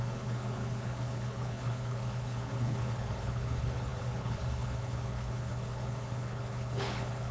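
Steady mechanical hum: a low drone with several steady higher tones over it. There is a brief noise near the end as the glass lid comes off the simmering pot.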